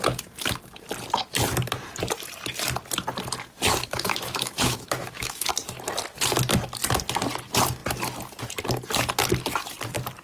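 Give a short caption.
Glossy slime being squeezed and kneaded by hand, giving a dense, irregular run of wet pops and clicks as trapped air bursts.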